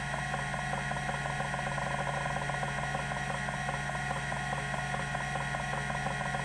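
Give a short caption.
TEAC SD-510 10 MB MFM hard drive seeking continuously. Its band-driven stepper actuator moves the heads back and forth across the cylinders in rapid steady steps, with steady tones over the running 3600 RPM spindle.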